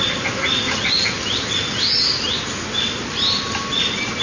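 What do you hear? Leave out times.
Birds chirping.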